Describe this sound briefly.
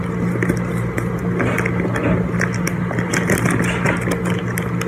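Clear plastic bag crinkling and crackling in irregular bursts as fingers handle it.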